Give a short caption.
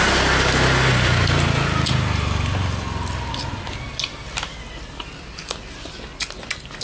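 People eating noodles with chopsticks and a spoon: soft chewing and scattered small clicks.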